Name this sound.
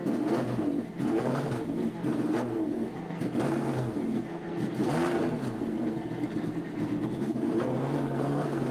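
race car engine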